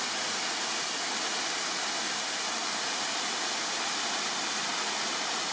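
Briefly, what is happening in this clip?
Capra Waterfall's water cascading down steep rock ledges: a steady, even rushing with no change throughout.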